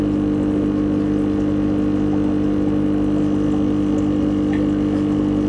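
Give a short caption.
Aquarium pump humming steadily, with a low wash of moving water.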